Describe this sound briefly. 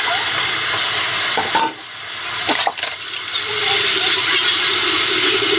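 Kitchen faucet running into the sink while dishes are washed by hand.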